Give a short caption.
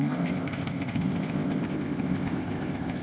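Engines of classic cars and a vintage pickup rolling slowly past in a line, a steady low engine rumble throughout.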